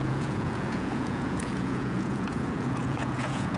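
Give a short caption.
Handling noise as someone climbs out of a car and moves to its engine bay: scattered knocks and clicks, rustling and keys jangling, over a steady low hum.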